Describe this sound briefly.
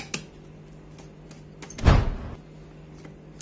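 Scattered clicks, taps and knocks from handling electrical wiring, wall switch plates and a screwdriver on a desk.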